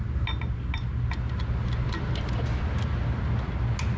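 Torque wrench and socket clicking a few times, unevenly spaced, as they tighten the small bolts of a new oil filter return tube (standpipe) inside a Ford 6.0 Powerstroke diesel's oil filter housing, over a low steady hum.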